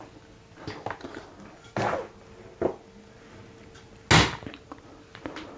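Screen-printing equipment being handled: a few faint taps and rustles, then one sharp clack about four seconds in, as the hinged screen frame is lifted off the freshly printed shirt.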